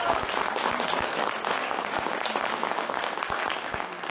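Audience applauding, a dense run of claps that thins and grows quieter toward the end.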